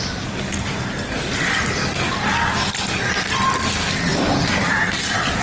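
Fingers mixing cooked rice with curry on a steel plate: soft wet squishing with scattered faint clicks.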